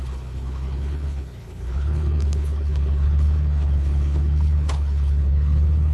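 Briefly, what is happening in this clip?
Jeep engine running at low crawling revs as the Jeep climbs a rocky, snow-covered trail. The throttle is blipped, so the revs rise and fall back a few times.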